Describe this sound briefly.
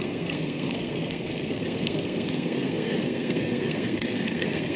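OO gauge model coal wagons rolling along the track, a steady rumble of small wheels with many quick clicks over the rail joints.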